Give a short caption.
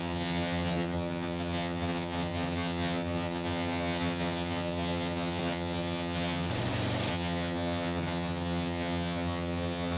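Baja speedboat's engine running steadily at speed, a continuous low drone over the rush of wind and water.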